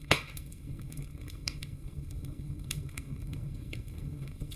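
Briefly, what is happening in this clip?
Wood campfire of split logs crackling.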